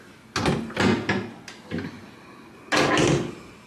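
Wooden vanity cabinet doors being handled and swung shut: a few knocks with a sharp clunk about a second in, a smaller one near two seconds, and a longer, louder clatter about three seconds in.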